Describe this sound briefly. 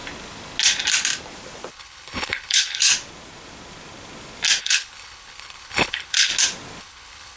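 Umarex HDP50 .50-calibre CO2 pistol firing steel balls.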